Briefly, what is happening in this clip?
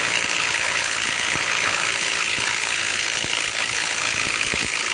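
Kobalt compact cordless impact wrench hammering steadily on a long lag screw in a log, a dense, unbroken rattle of rapid impacts that starts abruptly. The screw is not driven home: the tool is not strong enough for it.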